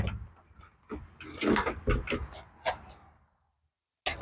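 Folded Aventon Sinch fat-tyre e-bike being pulled out of an RV storage compartment: a series of knocks, rattles and scrapes as the frame and wheels bump against the compartment, with a cluster of clunks about one and a half seconds in.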